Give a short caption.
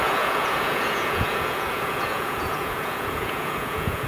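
Train running on the line and moving away, its rumble slowly fading.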